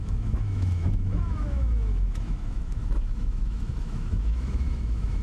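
Lada Niva's engine and drivetrain running steadily under load as it drives through snow, heard from inside the cabin as a low rumble.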